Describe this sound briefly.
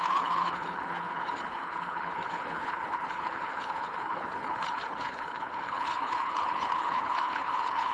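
Steady mechanical running noise from a bicycle rolling along a paved path.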